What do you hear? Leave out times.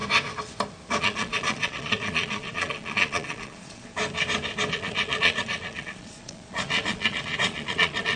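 Coin scraping the coating off a paper scratch-off lottery ticket in quick, rapid strokes, in several spells with short pauses between them.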